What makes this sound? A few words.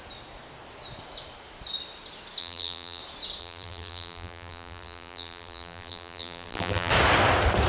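explosion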